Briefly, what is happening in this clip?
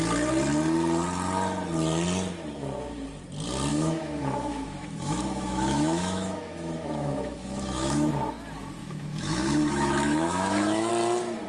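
UAZ off-road SUV's engine revving hard as it churns through deep mud. Its pitch climbs and falls.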